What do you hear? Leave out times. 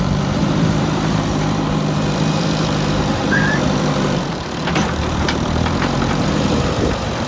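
JCB 3DX Super backhoe loader's diesel engine running, revving up and settling back several times under load as the front bucket pushes sand, with a few sharp knocks.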